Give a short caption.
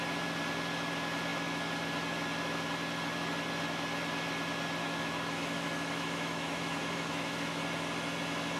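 Wet/dry shop vacuum motor running steadily to power a bee vacuum, drawing live honeybees up a hose into a collection box. It is a constant motor drone with a steady whine.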